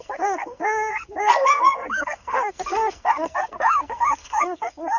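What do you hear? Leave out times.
A litter of young shepherd puppies whimpering and squealing: many short, high cries that rise and fall, overlapping almost without a break.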